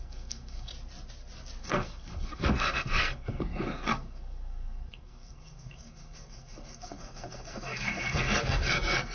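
A knife sawing back and forth through boiled pork shoulder on a wooden cutting board, in a run of fine scraping strokes. A sharp knock comes about one and a half seconds in.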